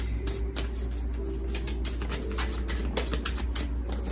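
Tarot cards being shuffled and handled by hand: a run of light, irregular card clicks and flicks, with one sharper snap near the end.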